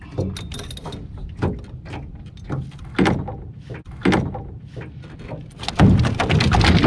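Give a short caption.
A big catfish being handled and unhooked on the floor of an aluminum jon boat: repeated knocks and thumps against the hull.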